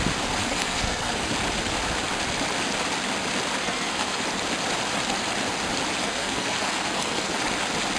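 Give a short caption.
A fast-flowing mountain river rushing close by, as a loud, steady wash of water noise.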